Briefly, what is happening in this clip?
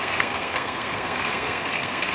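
Steady rain falling on a corrugated roof, a dense even hiss of drops with an occasional louder single hit.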